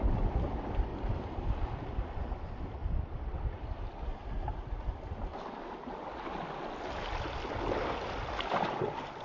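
Wind rumbling on the microphone, then from about five and a half seconds in, sea water lapping and splashing against shoreline rocks, swelling near the end.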